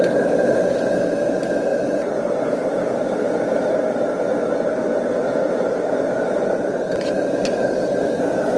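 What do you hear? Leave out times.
Commercial gas wok burner at full flame, a steady rushing noise with a faint steady whine above it, under a wok of stir-frying noodles.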